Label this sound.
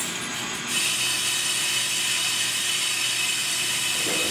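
brake lathe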